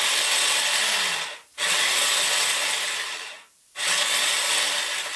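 Small electric food chopper running in three pulses of just under two seconds each, with brief stops between, chopping green pepper pieces.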